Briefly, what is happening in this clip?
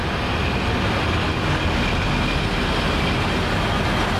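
ALn 668 diesel railcar pulling away from a standstill, its underfloor diesel engines working hard as it accelerates past.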